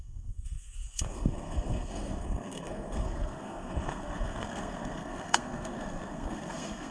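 Small gas canister camping stove burning with a steady hiss that starts about a second in. There is one sharp click in the middle and a few handling knocks near the end.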